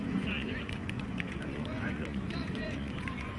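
Outdoor field ambience: a steady low rumble of wind on the microphone, with faint distant voices of players calling out.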